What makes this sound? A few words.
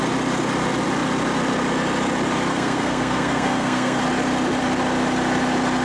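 engine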